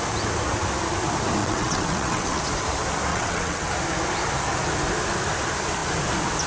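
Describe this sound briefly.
Outdoor ambience: a steady low rumble and hiss with a few faint, short bird chirps.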